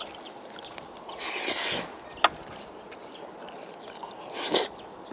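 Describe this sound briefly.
Close-up mukbang eating sounds: a man chewing braised pork ribs and rice, with scattered clicks of chopsticks against the bowl and three louder slurps.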